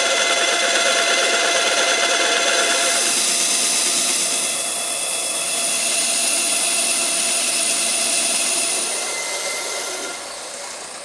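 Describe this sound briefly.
Bench band saw cutting across an ash board: two long cuts, each a steady rasp with a whine from the blade.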